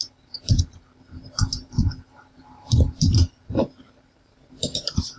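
Computer keyboard keys clicking faintly as a short code is typed: about ten scattered, irregular keystrokes.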